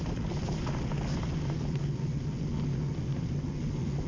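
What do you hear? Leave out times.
Steady rush of wind over the microphone and tyres rolling on a gravel dirt road as a Cannondale mountain bike descends at speed, with occasional light rattles from the bike over the stones.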